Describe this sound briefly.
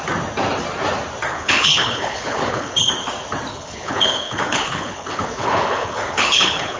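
Table tennis drill against a Joola Infinity ball robot.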